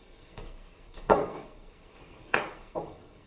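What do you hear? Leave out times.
Wooden rolling pin knocking against a wooden pastry board while small rounds of dough are rolled out: several irregular wooden knocks.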